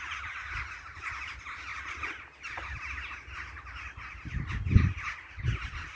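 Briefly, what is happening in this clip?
A large flock of migrating birds circling overhead, many calling at once in a continuous dense chorus of short calls.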